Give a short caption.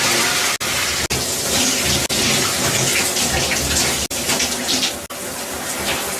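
A steady rushing hiss of running or splashing water, broken by a few very brief dropouts.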